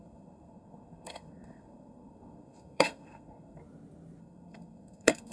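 Metal spoons and forks clinking against metal serving platters as food is served: a few separate sharp clinks, the loudest about three seconds in and again near the end.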